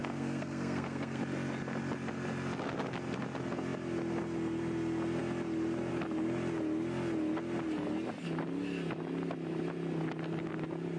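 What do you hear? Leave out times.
Willys jeep engine running hard under load as it climbs a sand dune.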